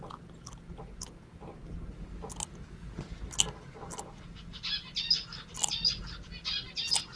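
A large lizard biting and chewing on a small speckled egg, the shell cracking and crunching in its jaws. Scattered sharp clicks come first, then about halfway through a run of crisp crunches, two or three a second.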